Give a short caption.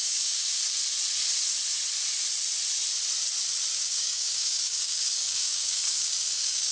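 Chopped onions and tomatoes frying in hot oil in a pan on a high flame, a steady loud sizzle, while a wooden spatula stirs the masala as the tomatoes cook down.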